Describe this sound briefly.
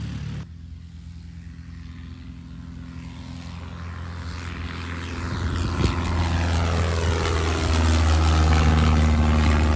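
Eagle 150B light aircraft's piston engine and propeller.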